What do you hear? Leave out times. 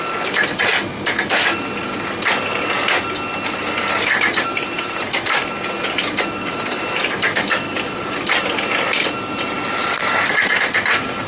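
A homemade robotic vacuum cleaner's small drive motors whining in short stop-start spurts, with many irregular clicks, as the robot drives itself under its autonomous program.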